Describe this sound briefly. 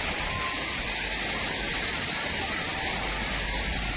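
Steady wash of surf breaking on a sandy beach, an even rushing noise without break.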